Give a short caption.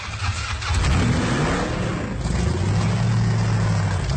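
Car engine revving hard, starting suddenly.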